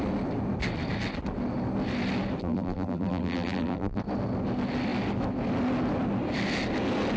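Steady roar of a jet aircraft in flight heard from inside the cockpit, with a low hum and wind rush, and a hiss that swells about every second or so.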